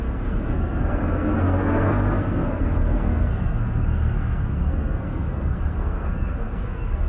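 Steady low outdoor rumble that swells for about a second around one and a half seconds in, with a few faint high chirps near the end.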